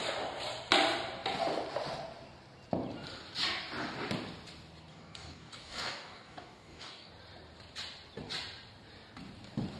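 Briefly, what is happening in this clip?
Drywall taping knife scraping thin joint compound off the face of a drywall sheet in irregular strokes, with a few sharp knocks of the knife. The mud has been left to soak into the board to soften it for bending.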